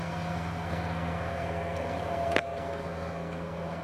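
A steady machine hum with a low drone and a couple of fainter higher tones, and a single sharp click about two and a half seconds in.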